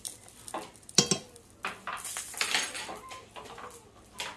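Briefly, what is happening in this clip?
Stovetop cooking sounds: a few clinks and knocks of kitchenware and faint voices in the background.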